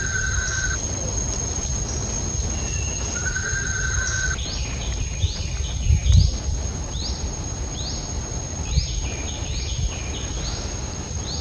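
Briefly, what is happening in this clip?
Outdoor nature ambience: a steady high-pitched insect drone.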